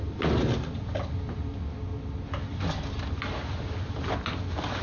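A cardboard box set down on a wooden desk and handled: one solid thump about half a second in, then scattered light knocks and clicks, over a steady low hum.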